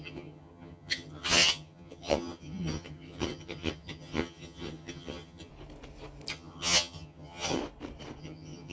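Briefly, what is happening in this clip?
Close-up eating sounds of chicken noodles and meatballs: chewing and wet mouth noises, with a few louder sharp smacks or clicks scattered through.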